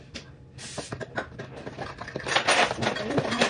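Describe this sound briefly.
Beaten eggs being stirred in a bowl by hand, the utensil clicking and scraping irregularly against the bowl's sides.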